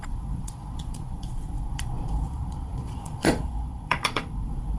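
Plastic clicks from handling a small pot of modelling clay: one sharp, loud click about three and a half seconds in, then three quick lighter clicks, over quiet room tone with a few faint ticks.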